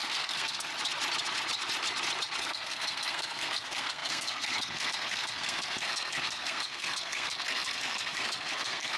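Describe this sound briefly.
Antique stationary hit-and-miss engines running, a steady rapid clatter of firing and valve gear.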